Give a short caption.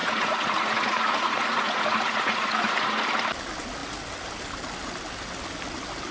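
Water falling over small cascades in forest streams, a steady rush without strokes or rhythm.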